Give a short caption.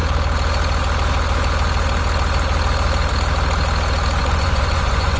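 Cummins 8.3-litre inline-six diesel engine of a wheel loader idling steadily, heard up close in the open engine compartment.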